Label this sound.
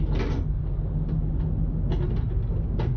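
metal clanking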